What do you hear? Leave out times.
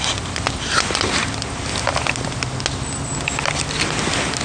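Knife slicing cooked potatoes on a wooden cutting board: irregular sharp taps of the blade against the board, with a faint steady low hum underneath.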